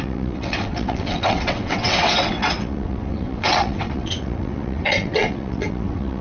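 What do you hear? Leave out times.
Scattered clinks, knocks and light rustling of household items being moved about by hand while someone rummages through a shelf.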